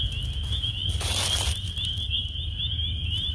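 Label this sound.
animal trill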